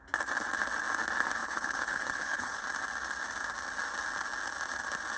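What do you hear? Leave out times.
Uptime MIG160 inverter MIG welder running self-shielded flux-core wire.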